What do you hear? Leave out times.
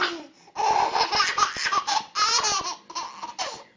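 A baby laughing in several runs of short laughs, with brief pauses between them.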